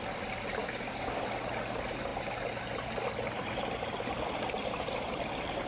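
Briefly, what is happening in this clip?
Small stream running steadily, a continuous wash of flowing water.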